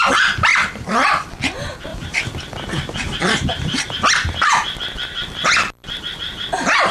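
Toy poodle barking repeatedly, short barks with irregular gaps between them.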